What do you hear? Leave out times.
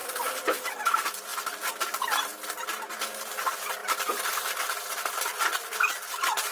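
Plastic grocery bags and snack packets crinkling and rustling as they are handled, with short chirping calls, like birds or chickens, heard through it.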